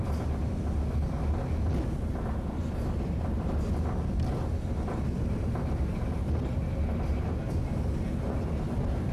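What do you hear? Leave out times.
Eizan cable car running on its incline: a steady low rumble of wheels on the rails and the hauling rope, with occasional faint clicks.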